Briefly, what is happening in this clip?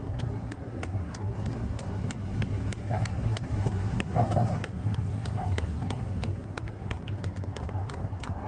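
Roadside crowd.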